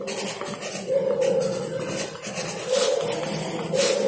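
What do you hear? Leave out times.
Pencil writing on sketchbook paper.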